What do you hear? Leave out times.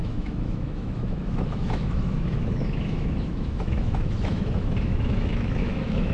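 Steady wind and road noise from a moving bicycle ride on a street.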